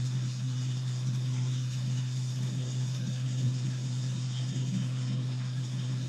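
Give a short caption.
A steady low machine hum with a light even hiss behind it, unchanging in pitch and level.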